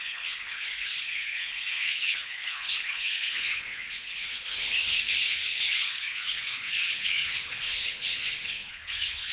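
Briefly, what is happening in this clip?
Several budgerigars chattering and squawking together in an unbroken warbling chorus.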